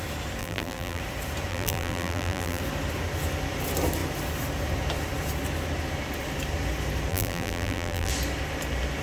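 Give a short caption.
Hand tools clicking and clinking on a semi truck's air-line fittings as the rusty connectors are worked loose, a few sharp metallic clicks over a steady low engine rumble.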